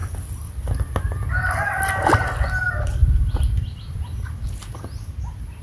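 A drawn-out animal call, about one and a half seconds in, lasting about a second and a half at a steady pitch, over a low outdoor rumble and a few small clicks.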